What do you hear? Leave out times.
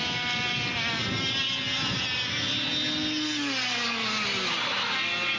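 Several two-stroke, air-cooled kart engines racing, their high-pitched notes rising and falling as they rev and pass by, often overlapping.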